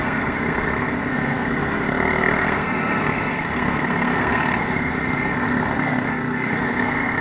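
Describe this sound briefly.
Off-road vehicle engines running steadily while riding a rough dirt track, with a sport quad bike (ATV) just ahead; the engine note holds an even pitch with small rises and falls.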